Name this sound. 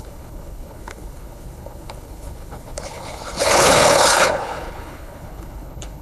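power drill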